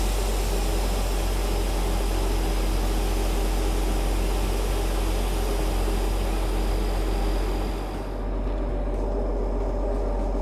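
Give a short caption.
Plasser GRM3000T track machine's engine running steadily.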